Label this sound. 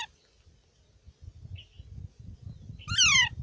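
parakeet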